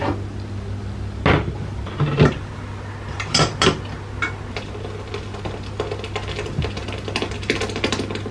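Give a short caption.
Stainless steel pot and slotted spoon knocking and scraping against a sieve as cooked plum pulp is scraped out of the pot.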